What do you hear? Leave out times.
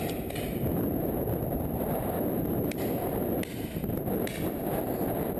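Wind buffeting the microphone with a loud, steady low rumble, broken by several short sharp cracks.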